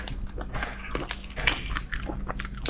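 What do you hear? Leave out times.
Cracked shell being picked and peeled off a cooked egg by fingers close to the microphone: a quick, irregular run of crackling clicks and crinkles.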